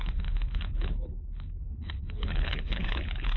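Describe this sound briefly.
Car driving, heard through a dashcam microphone inside the cabin.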